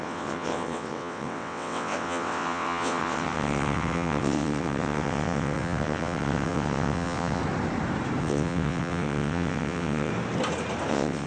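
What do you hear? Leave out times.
Road traffic passing on a busy street beside a tram stop, over a steady low hum, with scattered light clicks.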